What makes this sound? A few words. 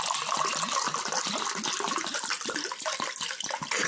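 pouring liquid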